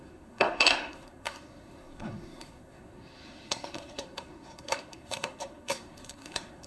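Hand-handling clicks and light knocks of an Olympus M.Zuiko 12-100mm f/4 zoom lens being fitted to an Olympus OM-D E-M1 Mark III body: a brief scrape about half a second in, a dull knock, then a string of small sharp clicks as the lens is lined up and twisted onto the Micro Four Thirds mount.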